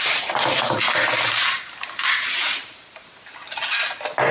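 Metal tools and hardware being handled, clinking and rattling in short irregular bursts, with a brief pause about three seconds in.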